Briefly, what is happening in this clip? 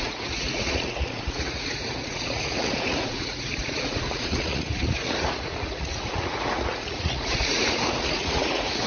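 Small waves washing on the shore, with wind rumbling on the microphone: a steady, even wash.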